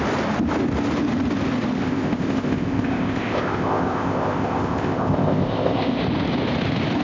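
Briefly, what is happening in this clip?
Storm wind and heavy surf: a steady, loud rushing roar.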